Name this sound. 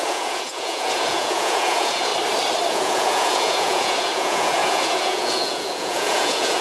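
passenger train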